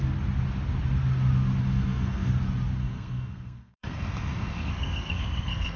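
Steady low hum of city road traffic with the outdoor air of the park. After a cut about three and a half seconds in, a quieter background with a short run of high chirps.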